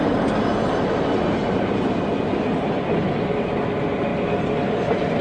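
Large-scale (1:29) model diesel locomotives passing, their onboard sound units giving a steady diesel engine drone, over the rolling noise of freight cars on the track.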